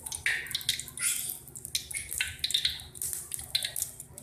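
Hot cooking oil in a wok crackling and spitting: irregular sharp pops over a faint hiss.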